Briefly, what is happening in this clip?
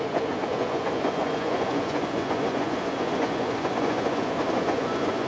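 Running noise of a 521-series electric multiple unit heard from inside the cab: a steady rush of wheel and track noise with frequent irregular clicks of the wheels over the rails and a faint high whine at times.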